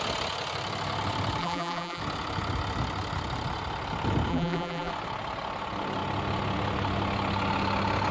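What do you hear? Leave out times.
International MaxxForce DT 7.6-litre turbo diesel idling steadily in a short school bus; the seller says it sounds great.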